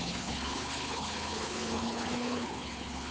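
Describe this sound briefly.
Monster truck ride vehicle's engine running and accelerating.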